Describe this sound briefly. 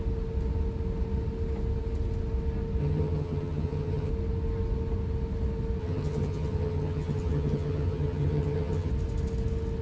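Cabin noise of an Airbus A350-1000 airliner on the ground: a steady low rumble with a steady hum.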